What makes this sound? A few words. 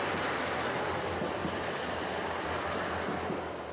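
train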